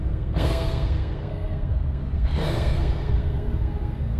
Shuidui St., Tamsui Dist. - Temple fair
temple fair, Fireworks and firecrackers